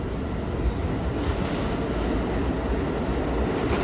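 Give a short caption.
R32 subway train departing an underground station.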